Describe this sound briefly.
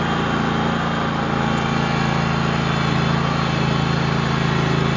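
Riding lawn tractor's small engine running steadily under load as it pulls a walking plow through grass sod.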